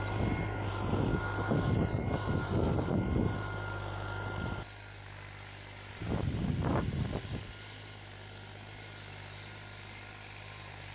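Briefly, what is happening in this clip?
Fiat 480 tractor's three-cylinder diesel engine running steadily under load, pulling a 13-tine spring cultivator with the lever full down.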